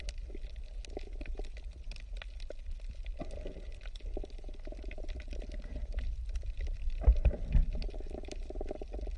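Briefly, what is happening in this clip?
Underwater sound through an action camera: water moving and sloshing around the camera, with a steady low rumble, uneven surges and scattered faint clicks.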